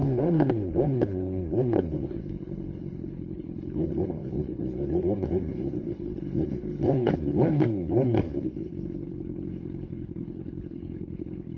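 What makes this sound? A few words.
motorcycle engine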